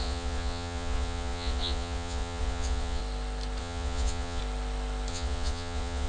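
A few faint computer mouse and keyboard clicks over a steady low electrical hum.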